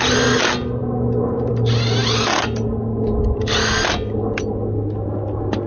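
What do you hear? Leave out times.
Cordless drill/driver with a hex bit running in short bursts, with a few longer runs, driving in the retaining bolts of a manual locking hub. A steady low hum sits underneath.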